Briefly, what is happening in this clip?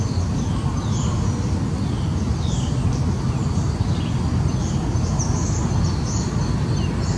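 Small birds chirping: many short, quick, falling chirps, over steady low background noise.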